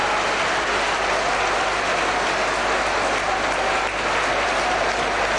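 Football crowd applauding in a steady, unbroken wash of noise, with a few faint wavering calls or whistles among it.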